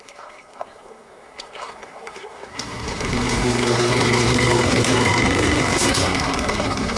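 A steady low drone with several held tones swells in about two and a half seconds in, with a couple of sharp clicks at its loudest, and fades away near the end.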